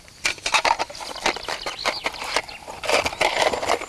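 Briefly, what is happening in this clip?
Small objects being handled: scattered sharp clicks and taps with bursts of rustling.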